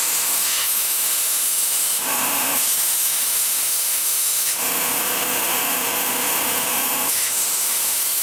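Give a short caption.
Plasma cutter cutting through the steel floor pan of a Holden Commodore body shell: a loud, continuous hiss and buzz from the arc and air jet.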